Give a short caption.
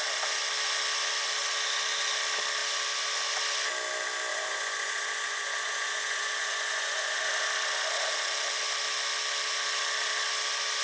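Metal-turning lathe running and cutting a metal disc: a steady machine whine with several held tones, the pattern shifting slightly a few times.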